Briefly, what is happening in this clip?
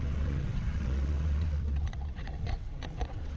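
Inside the cabin of a Tata Sumo driving a rough unpaved mountain road: a steady, loud, low engine and road rumble.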